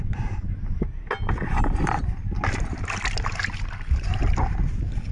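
A baby sucking and gnawing on a slice of ripe mango: wet slurping and smacking mouth sounds with many small clicks, over a steady low rumble.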